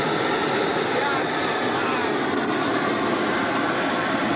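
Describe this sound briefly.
Flaming torch burning steadily, a continuous rushing noise, as it heats the air inside a large paper festival balloon during inflation. Voices can be heard faintly under it.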